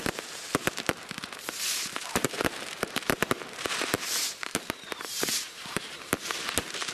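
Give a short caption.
Fireworks set off by many people at once: a dense, continuous barrage of bangs, firecracker reports and crackling aerial shells, with a few short whistles among them.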